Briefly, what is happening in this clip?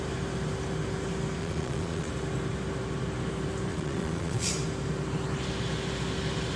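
Diesel engine of a Hyundai D8AY dump truck running steadily as the truck creeps forward, a constant low drone.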